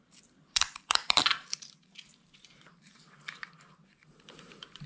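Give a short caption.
Small plastic parts of a 1/16 scale RC car being handled and pressed into place on the chassis: scattered clicks and rustling.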